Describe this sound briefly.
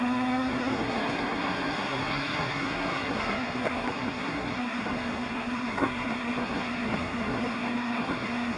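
Motorbike engine heard from the bike while riding.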